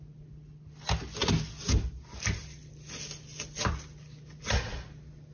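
An apple slicer-corer pressed down through a whole apple: a run of sharp crunches and cracks as the blades split the fruit into wedges, starting about a second in, followed by a duller thump near the end as the slicer reaches the bottom.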